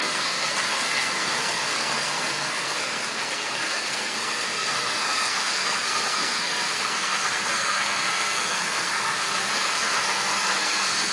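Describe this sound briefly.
Model railway trains running on track: a steady whirring from the small electric locomotive motors and the running of wagon wheels on the rails, with a faint high whine that drifts slightly in pitch.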